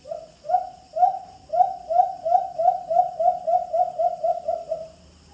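White-eared brown dove advertising call, used to attract a mate: a series of about fifteen low hoots that start slow and come faster and faster, then stop abruptly.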